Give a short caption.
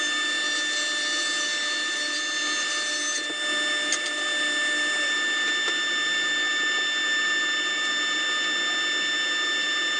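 Table saw running with a steady motor whine, its blade cutting through wooden boards in several passes, the hiss of the cut swelling with each pass.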